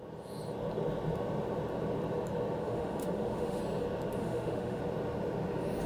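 Solder fume extractor fan starting up and running steadily, a constant whir that comes up over the first second and then holds level.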